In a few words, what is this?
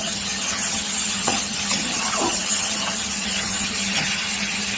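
frying pan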